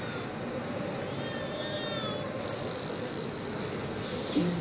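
Dense, steady noise texture, a hissing, rustling bed, with faint high chirps that slide downward in pitch. About four seconds in, a few lower tones fall in pitch.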